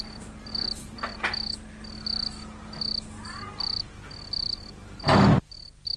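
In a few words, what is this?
cricket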